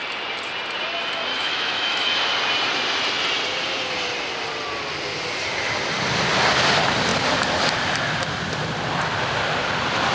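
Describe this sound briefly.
Airbus A380 airliner landing: its four jet engines whine on the final approach.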